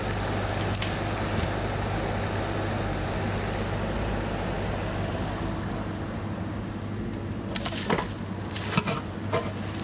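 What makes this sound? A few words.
excavator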